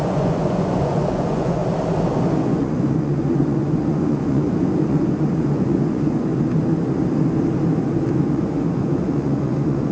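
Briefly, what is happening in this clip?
Steady cabin noise of a Boeing 737-300 in flight, heard from a window seat beside its CFM56-3 turbofan: a constant drone of engine and airflow during descent.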